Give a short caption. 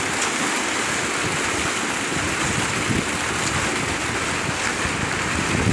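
Steady rush of a heavy jet of pump water gushing from an outlet pipe into a brick tank, churning the surface, with the irregular sloshes of a man moving in the water.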